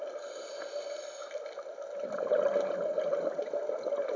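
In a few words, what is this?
scuba bubbles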